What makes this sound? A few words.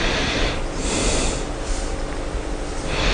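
breathing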